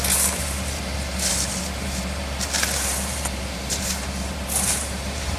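Kobelco SK50 excavator's diesel engine running steadily, with brief hissing sounds now and then.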